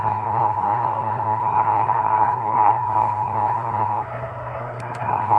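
Emergency Alert System two-tone attention signal (853 Hz and 960 Hz sounding together) coming through an AM radio's speaker over static hiss and a low hum. The tone breaks off for about a second roughly four seconds in, then resumes.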